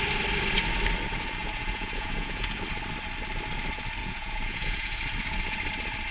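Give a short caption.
Rental kart engine heard through an onboard camera mounted on the kart, over rattling and hiss.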